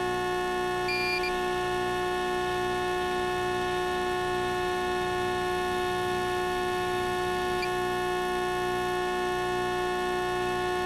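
Steady electrical hum and buzz of several fixed tones with a slow low throb: interference on an FPV receiver's DVR audio track. Near the end, whines sweep up and down as the 7-inch quadcopter's motors spool up.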